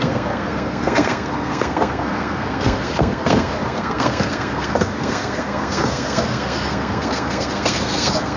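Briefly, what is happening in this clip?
Wooden folding chess and backgammon board handled.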